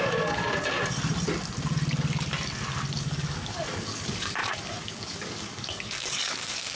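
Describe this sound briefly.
Bitter gourd slices sizzling as they fry in hot mustard oil.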